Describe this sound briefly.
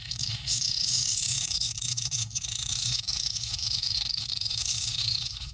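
Kingfisher nestlings begging in their earth burrow: a shrill, dense chorus of rapid high-pitched calls as a parent feeds them a fish.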